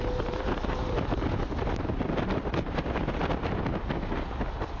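Wind buffeting a microphone mounted outside a moving Jeep Wrangler Rubicon, with steady road and tyre noise underneath and frequent small crackles. A steady whine fades out about a second in.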